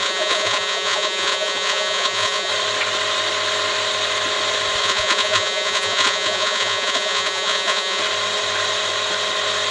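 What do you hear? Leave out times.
Water from a hose splashing into a steel basin as nettle leaves are rinsed by hand, over the steady whine of a small motor water pump.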